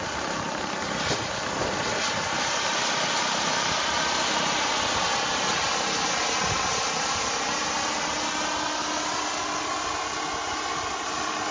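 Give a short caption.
Scale RC UH-1D Huey helicopter's model turbine engine and rotor running in flight: a steady high turbine whine over rotor noise.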